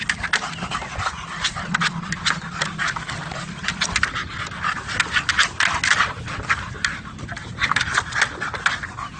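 A dog panting hard while it plays with a hard plastic water-weighted ball toy, with many short, sharp clicks and knocks as it bites and paws the ball.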